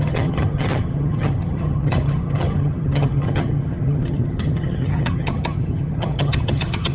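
Ratchet wrench clicking in quick runs of several clicks at a time as the stabilizer link's upper nut is undone, over a steady low hum.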